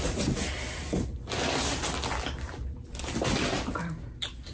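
Rustling and handling noises as clothes are moved about: several soft swishes and a short click near the end.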